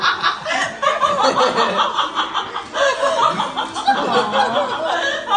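People laughing and chuckling, the sound cutting off abruptly near the end.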